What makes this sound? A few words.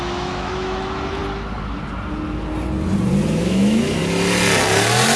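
truck engine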